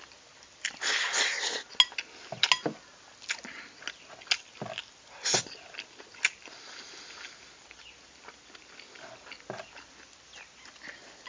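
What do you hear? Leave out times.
A person eating rice and stir-fried mushrooms with chopsticks: chewing and biting, with sharp clicks of chopsticks against a porcelain bowl.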